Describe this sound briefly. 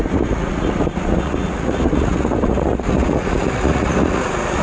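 Wind buffeting the microphone over the rumble of a moving vehicle: loud, gusty, uneven noise.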